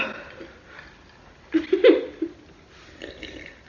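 A held sung note breaks off at the start, then a couple of short, quiet laughs from a teenage boy about two seconds in.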